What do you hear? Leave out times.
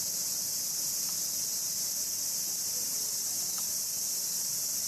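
Summer cicadas in full chorus, a steady high-pitched drone that holds unbroken throughout.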